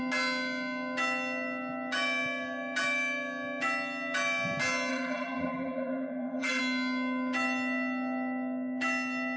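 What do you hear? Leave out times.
Church bells of a three-bell Ambrosian peal, cast by Giovanni Battista Mazzola in 1845, swung electrically full circle.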